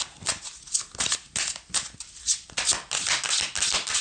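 A deck of cards being shuffled overhand by hand. Single sharp card slaps come about every half second at first, then a quick run of slaps from near three seconds in.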